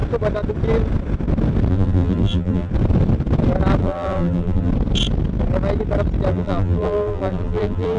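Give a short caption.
Steady wind rush on the microphone over the running engine of a Yamaha R15 V3, a 155 cc single-cylinder sport bike, cruising at highway speed. A muffled, unintelligible voice comes through at times, and there are two brief high squeaks.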